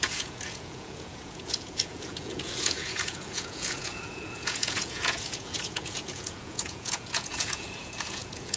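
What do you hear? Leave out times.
Scattered crackles and light wooden knocks as a long stripped pole is carried over dry, twig-strewn ground and laid onto a log wall, with footsteps crunching on the debris.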